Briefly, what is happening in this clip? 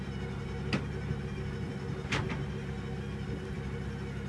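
Electric Bed Locker tonneau cover's drive running with a steady hum as the cover slides closed over a pickup bed, with three sharp clicks along the way.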